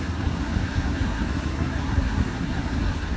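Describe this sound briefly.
Citroen Relay 2.2 turbo diesel four-cylinder engine idling steadily, heard from inside the cab as an even low rumble.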